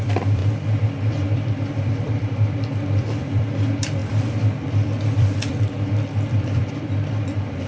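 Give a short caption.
Close-up eating sounds: lettuce-leaf wraps of rice and chicken handled, bitten and chewed, with a few sharp clicks of tableware, over a steady low hum.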